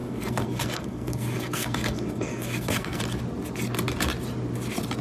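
Magic: The Gathering trading cards being flipped through one at a time in the hands: faint, irregular clicks and slides of card stock.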